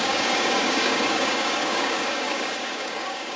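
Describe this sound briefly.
Steady outdoor hiss of seaside ambience, even throughout with no distinct events.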